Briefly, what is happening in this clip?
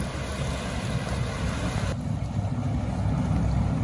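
Steady low rumble of a passing inland motor cargo ship's diesel engine.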